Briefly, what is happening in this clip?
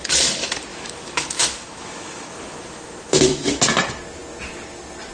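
Kitchen handling clatter.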